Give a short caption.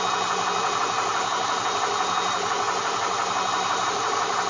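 PortAir PA1500S high-pressure PCP compressor running steadily as it fills a 700cc air bottle toward 300 bar.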